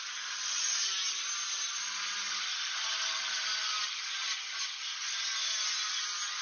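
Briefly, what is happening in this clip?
Electric angle grinder fitted with a sanding disc, running with a steady whine while the disc rubs across a teak (segun) wood panel, smoothing it for polishing.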